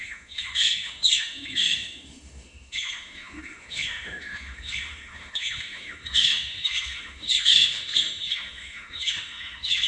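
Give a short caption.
Birds chirping and squawking in a busy, continuous chatter of short, high calls.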